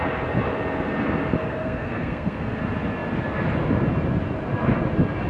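Eurowings Airbus A320's twin turbofan engines at takeoff power as the jet lifts off and climbs: a steady, loud jet noise with high whining tones, growing a little louder near the end.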